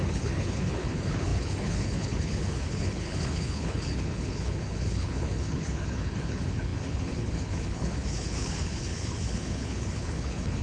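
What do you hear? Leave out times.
Freight train's covered hopper cars and boxcars rolling past close by: a loud, steady low rumble of steel wheels on rail.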